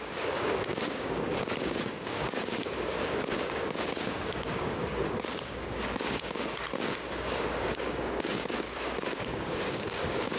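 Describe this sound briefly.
Two multi-shot firework cakes firing together.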